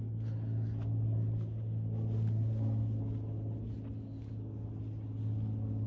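Piston engine of a small propeller airplane from a nearby airfield droning steadily overhead, with a low, even hum that wavers slightly in level.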